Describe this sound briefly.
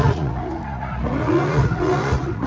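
Drift car's engine revving up and down again and again as it slides, with tyres skidding.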